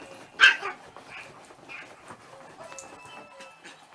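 A dog barks once, short and sharp, a little over half a second in. Quieter small knocks and scuffles follow.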